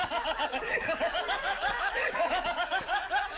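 A group laughing together in quick, repeated 'ha-ha' pulses, several voices overlapping without a break.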